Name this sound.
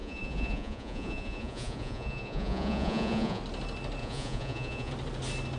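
reversing alarm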